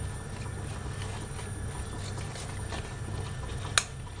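Fresh grape leaves being handled and their stalks pinched off, with faint rustling of leaves and plastic bag and one sharp snap about four seconds in, over a low steady hum.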